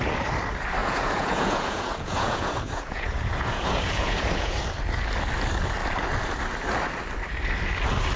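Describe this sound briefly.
Wind rushing over an action camera's microphone during a downhill ski run, mixed with the hiss and scrape of skis carving across chopped-up packed snow.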